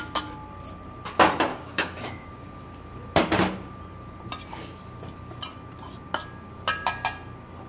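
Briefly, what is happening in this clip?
Wire whisk beating oil and vinegar in a stainless steel bowl.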